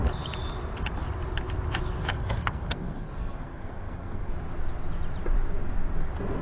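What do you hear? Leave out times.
Light metallic clicks and taps of an Allen key and small fittings being worked on an aftermarket blow-off valve.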